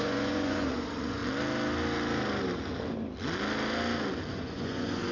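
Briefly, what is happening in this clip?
Mini modified pulling tractor's engine running at a steady high rev. The revs drop and pick back up a couple of times.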